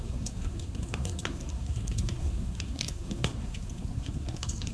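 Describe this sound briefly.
Wood logs burning in a fireplace: a steady crackle of frequent small pops over a low rumble of the flames.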